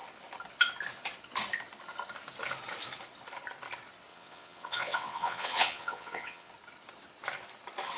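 Small glass parts of a home distiller clinking against each other in the hands while they are rinsed under a running kitchen tap: irregular light clinks over a faint wash of water.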